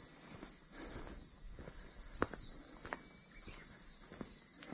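A chorus of cicadas in the trees, a steady, unbroken high-pitched buzz, with a few faint clicks about midway.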